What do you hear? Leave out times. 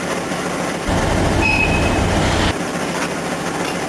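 Diesel-engine idling sound from a model diesel locomotive, a steady hum with a fine throb.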